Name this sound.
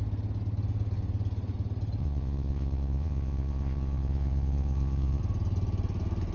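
car engine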